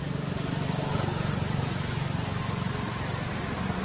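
Steady low hum of a distant engine under faint outdoor background noise.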